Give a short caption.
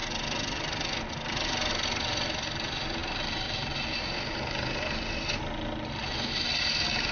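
A few light clicks.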